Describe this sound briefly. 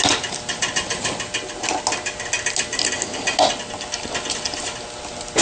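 Hands handling a motorcycle wiring harness and its plastic connectors.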